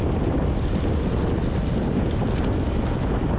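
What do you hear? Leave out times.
Steady wind noise rushing over the microphone of a camera on a road bike riding at about 35 km/h.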